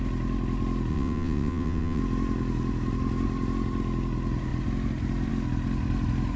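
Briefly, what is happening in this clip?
Honda CBR929RR Fireblade's inline-four engine idling steadily through an aftermarket slip-on exhaust.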